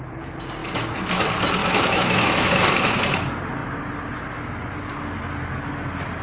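Black treadle sewing machine stitching a zipper seam in one short run with a fast, even stitch rhythm, starting about half a second in and stopping about halfway through.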